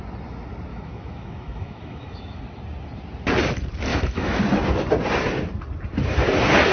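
Outdoor wind on the microphone: a low steady rumble, then gusts of hissing wind noise break in suddenly about halfway through and grow loudest near the end.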